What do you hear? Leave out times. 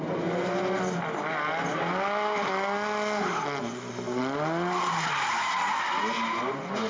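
Rally cars' engines revving hard through tight corners, the pitch climbing and falling with throttle and gear changes, with tyre squeal as the cars slide.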